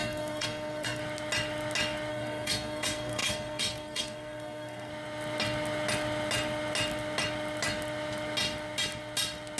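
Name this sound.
hammer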